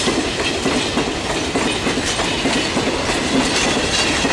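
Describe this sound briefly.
Intermodal container freight train's flat wagons rolling past at speed, a steady rumble with wheels clicking over rail joints.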